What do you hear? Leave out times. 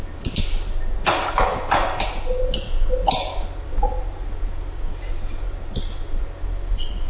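Computer mouse and keyboard clicks, about a dozen short sharp clicks at irregular intervals, over a steady low hum.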